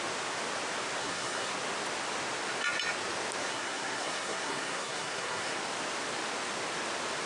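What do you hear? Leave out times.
Steady rush of a river flowing over stones.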